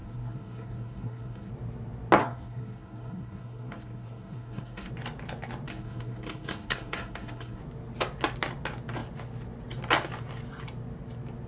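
A deck of tarot cards being shuffled by hand, with quick runs of card clicks from about four and a half seconds in and single sharper slaps near the start and near the end. A faint steady hum lies beneath.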